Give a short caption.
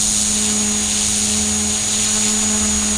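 E-flite Blade mCP X micro RC helicopter in flight, recorded from its own onboard camera: the upgraded brushless main motor, tail motors and rotors give a steady high whine over a low hum.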